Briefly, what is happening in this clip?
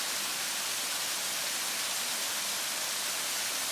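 Waterfall cascading over rock steps: a steady, unbroken hiss of rushing water.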